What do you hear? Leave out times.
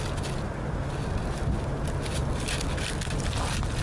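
Dry leaves and twigs crackling and rustling as a small dog noses through dead brush and leaf litter.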